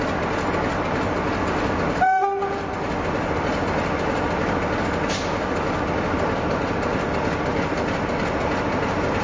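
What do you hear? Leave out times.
Train running along the track, a steady rumble of wheels on rails.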